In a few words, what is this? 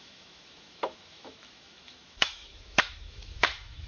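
wood chopping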